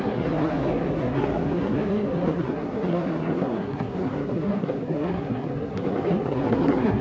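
Strong wind buffeting the microphone in a steady, loud rumble, over the wash of breaking surf.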